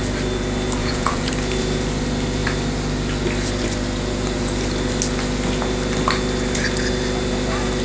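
A wire fox terrier snapping at soap bubbles, a few short sharp snaps and clicks scattered through, over a steady mechanical hum.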